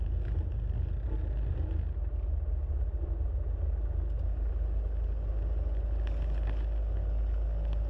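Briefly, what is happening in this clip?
ATV engine running as the quad rides at low speed, picked up by a camera mounted on the machine, with a heavy low rumble on the microphone.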